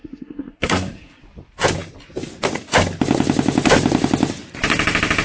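M16A4 service rifle fired as single shots three times, about a second apart, then two long bursts of fully automatic M240B machine-gun fire, the second running about a second and a half.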